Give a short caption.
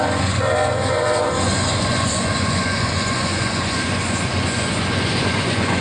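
Norfolk Southern diesel freight locomotives passing close by at a level crossing.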